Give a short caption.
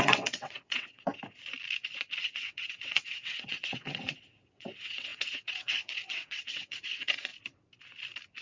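Scissors cutting through pattern paper in several long spells of cutting separated by short pauses, with a steady high-pitched edge to the sound.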